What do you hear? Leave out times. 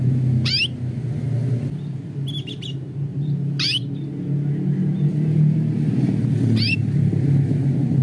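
Domestic canary giving its 'cuit' contact call.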